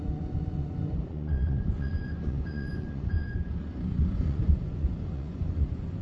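Front-loader garbage truck's reversing alarm beeping four times, evenly spaced, starting about one and a half seconds in, over the steady rumble of its diesel engine. A steady whine cuts off about a second in.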